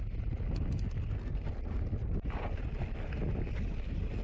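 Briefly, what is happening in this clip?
Wind rushing over the microphone as a mountain bike rolls down a rough, rocky dirt track, with short knocks and rattles from the bike over the stones.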